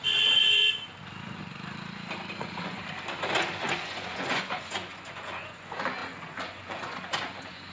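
JCB 3DX backhoe loader's diesel engine running under load as the backhoe bucket digs through broken road surface, with repeated clanks and crunches of asphalt and rubble. A brief loud high tone sounds just after the start.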